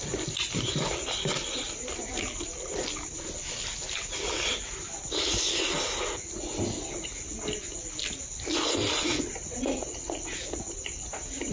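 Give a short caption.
Close-up chewing and mouth sounds of a man eating rice and pork by hand, with scattered sharp wet clicks and smacks and a couple of short rustling bursts.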